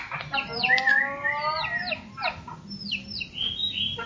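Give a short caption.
Common iora (cipoh) singing actively: a quick, varied string of sharp whistled notes and downward slurs.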